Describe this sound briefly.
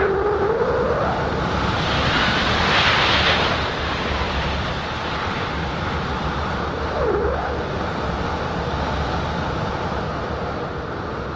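Rushing wind noise on an action-camera microphone moving at about 60 km/h through the air, with a wavering whistle that rises and falls in pitch.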